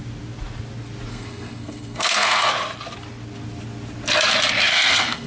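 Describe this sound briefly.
Hotel window curtain drawn open along its rail in two short pulls, over a steady low hum.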